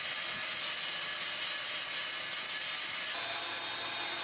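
DeWalt 20V Max cordless drill running steadily as a pilot bit bores into a metal bumper. It starts abruptly, and its sound shifts slightly about three seconds in.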